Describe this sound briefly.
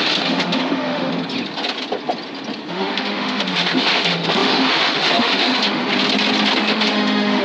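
Volvo 240 rally car at full speed on a gravel stage. First it comes past.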